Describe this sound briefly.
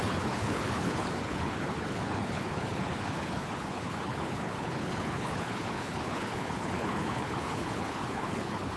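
Rough winter sea breaking and churning over a rocky shore.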